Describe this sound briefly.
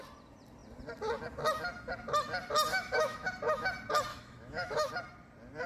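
Canada geese honking.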